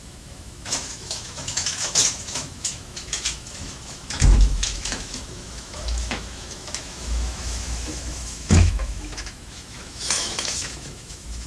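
A person moving about and handling plastic-wrapped processed cheese slices: clicks and rustling start about half a second in, with two dull thumps, one near the middle and one about two-thirds through.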